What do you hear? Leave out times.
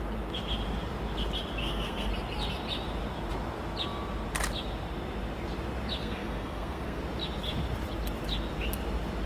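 Small birds chirping in short, high calls again and again over a steady low rumble and outdoor noise.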